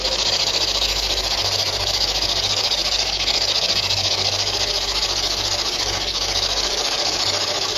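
Steady loud hiss with a low hum beneath, unchanging throughout.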